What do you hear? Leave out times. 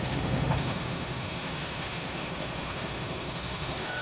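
Homemade band sawmill running and ripping a teak board lengthwise, a steady grinding saw noise with the blade cutting through the wood.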